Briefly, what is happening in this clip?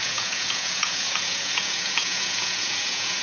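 Hot oil sizzling in a non-stick frying pan with ginger-garlic paste.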